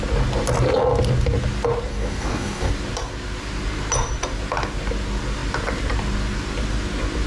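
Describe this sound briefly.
Small irregular metallic clicks, taps and rubbing from a stainless-steel watch case back being handled and worked onto the watch case by hand, over a steady low background hum.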